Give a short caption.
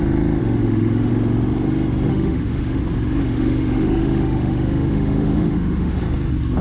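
Motorcycle engine heard from on board while riding a sandy dirt trail, its pitch rising and falling with the throttle throughout, with a few knocks from the bike over bumps.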